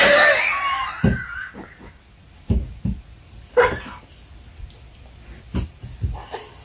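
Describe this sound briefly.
Two people laughing uncontrollably.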